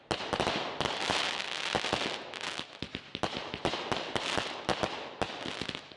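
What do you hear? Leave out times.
Consumer fireworks going off in a dense volley.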